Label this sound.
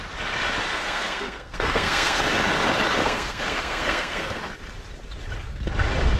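skis on snow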